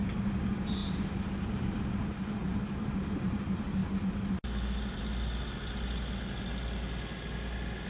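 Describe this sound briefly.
Thai State Railway diesel railcar train passing slowly at close range.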